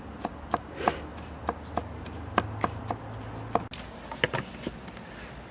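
Cooking utensils being handled: about a dozen irregular, sharp knocks and clicks, some with a brief ringing note. A low steady hum underneath stops a little past halfway.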